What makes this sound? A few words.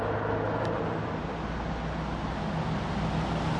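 truck engine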